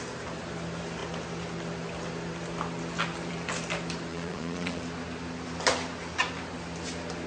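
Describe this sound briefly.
Pit bulls chewing raw whole fish in wire crates: scattered short crunches and sharp clicks.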